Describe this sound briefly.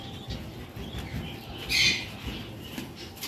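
Caged budgerigars chirping in short, separate calls.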